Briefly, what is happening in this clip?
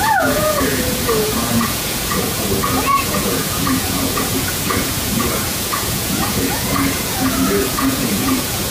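A cat meowing through small laptop speakers: one long falling meow.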